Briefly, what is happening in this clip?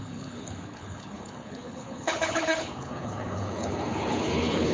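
Tour bus horn sounding a quick run of about four blasts.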